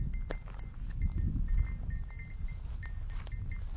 south from Machico - goat bells
a few goats grazing and ringing their bells while moving about.